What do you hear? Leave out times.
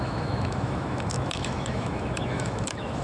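Steady low rumble of a boat's motor under way.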